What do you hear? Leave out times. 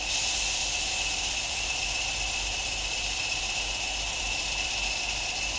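Pair of Class 20 diesel locomotives with English Electric eight-cylinder engines idling at a standstill, with a steady high whistle over the engine note.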